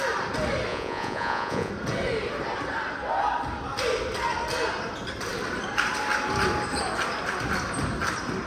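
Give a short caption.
Crowd voices and shouts in a large school gymnasium during a basketball game, with a basketball bouncing repeatedly on the hardwood court.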